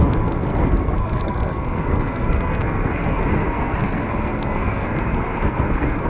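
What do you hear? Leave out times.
Alpine A110S sports car running at speed on a track.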